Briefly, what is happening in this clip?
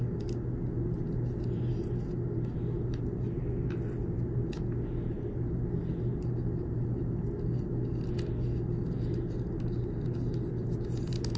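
Bamboo pieces of a six-piece knot puzzle clicking and scraping lightly against each other as they are turned and slid by hand.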